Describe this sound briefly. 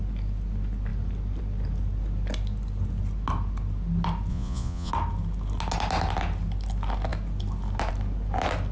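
Dry Yampol chalk being bitten and chewed close to the microphone.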